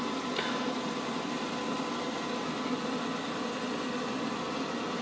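Steady background room hum with an even hiss, with no distinct events.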